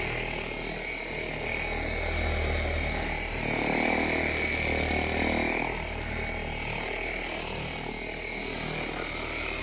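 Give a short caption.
Corded electric buffer with a wool bonnet pad running against a travel trailer's fiberglass siding, buffing out dried wax to a shine. The motor gives a steady high whine over a low hum, wavering slightly as the pad is pressed and moved.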